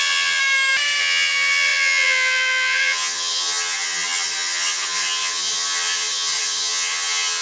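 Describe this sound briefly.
Electric angle grinder with a sanding disc and an electric router working wood: a steady high motor whine over the hiss of abrasive and cutter on the wood.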